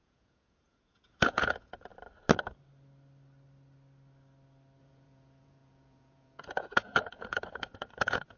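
Knocks and scrapes on a ground-level action camera as a remote-control drift car runs into it. There are two sharp knocks about one and a half and two and a half seconds in, then a faint steady hum while the car's tyre rests against the lens. Near the end comes a cluster of rapid knocks and scrapes lasting about two seconds, as the camera is shoved aside.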